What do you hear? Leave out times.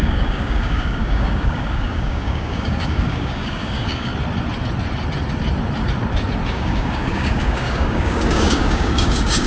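Outdoor city ambience.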